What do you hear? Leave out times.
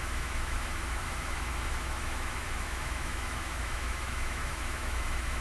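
Steady low hum with a faint hiss of background noise and no distinct event.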